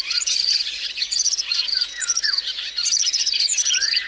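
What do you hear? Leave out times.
A chorus of many birds singing and chirping at once, over a steady high pulsing insect trill.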